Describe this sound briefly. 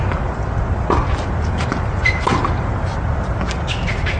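Tennis balls being struck by racquets and bouncing on a hard court: a handful of sharp separate pocks.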